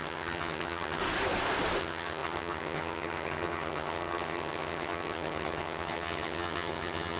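Several small artificial rock waterfalls pouring into a garden pond: a steady rush of falling water.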